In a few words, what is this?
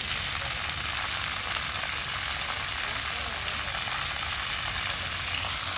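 water fountain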